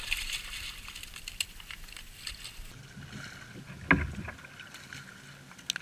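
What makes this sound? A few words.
fish splashing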